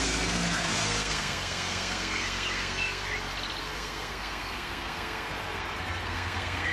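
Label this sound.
vehicle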